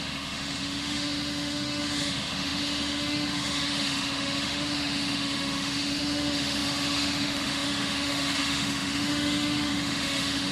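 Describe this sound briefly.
Valtra T214 tractor's six-cylinder diesel engine running under load as it pulls a mole drainage plough through the soil.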